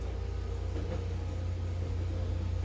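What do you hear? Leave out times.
JR Kyushu 819 series DENCHA electric train heard from inside the car while running, with a loud, steady low rumble.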